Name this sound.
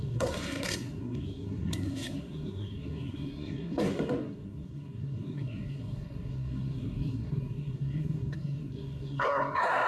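bird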